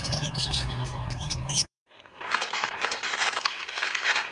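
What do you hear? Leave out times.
Birds chirping and calling in short high notes over a low steady hum.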